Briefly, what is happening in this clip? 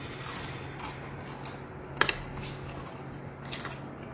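Someone eating noodles: a metal spoon clicks against a plastic bowl a few times, with crunching and chewing in between, over a low steady hum.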